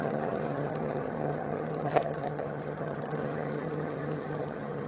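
Steady rushing of wind and tyre noise from a racing bicycle riding at speed in a pack, with a few faint high ticks and one sharper click about two seconds in.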